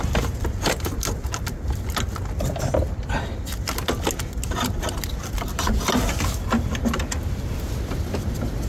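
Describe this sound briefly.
Irregular sharp metal clicks and clinks of a socket wrench and extension working the bolts of a gear-shift actuator on a Toyota MMT semi-automatic gearbox.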